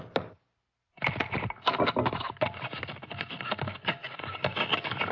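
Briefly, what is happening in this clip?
Crackling, clicking and scraping handling noise from a stage microphone being gripped, wrestled and tied up with string.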